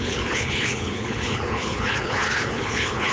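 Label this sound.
torch flame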